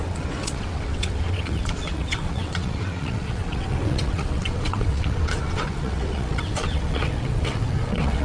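A man eating grilled chicken up close: biting into the meat and chewing with mouth open, giving irregular sharp wet clicks and crunches over a low steady hum.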